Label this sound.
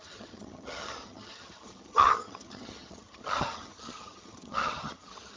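human breathing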